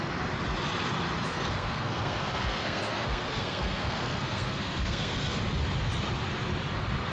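Steady roar of a Boeing 787 airliner's jet engines on a stormy crosswind approach, mixed with gusty wind buffeting the microphone.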